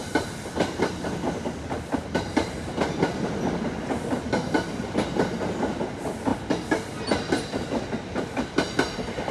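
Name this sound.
passenger train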